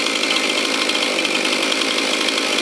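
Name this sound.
chainsaw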